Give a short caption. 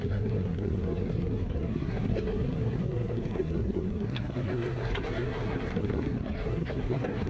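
RNLI rigid inflatable lifeboat's outboard engines running steadily while manoeuvring, with wind buffeting the microphone.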